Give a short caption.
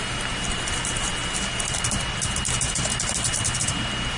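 Computer keyboard typing in several short runs of key clicks, over a steady low electrical hum and a thin high whine.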